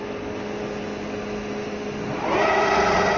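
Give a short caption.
Steady electrical hum of powered robot-welding equipment.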